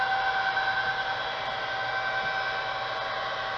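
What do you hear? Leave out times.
HO-scale model locomotives running on a DCC layout: a steady high electric motor whine over an even rushing noise, swelling and fading slightly.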